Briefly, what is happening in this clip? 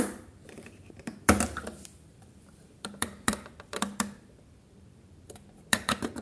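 Plastic detergent drawer of a toy washing machine being pulled open and pushed shut, making sharp clicks and knocks in four short bursts.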